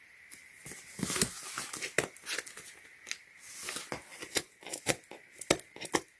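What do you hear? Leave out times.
A cardboard product box being opened by hand: irregular tearing and scraping of the flap and tape.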